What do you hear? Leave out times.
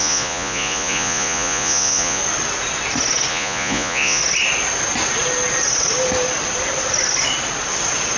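Chimpanzees cracking oil palm nuts with stone hammers on stone anvils: irregular sharp stone-on-stone knocks.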